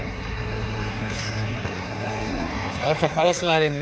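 A steady low hum over even background noise, then a person talking from about three seconds in.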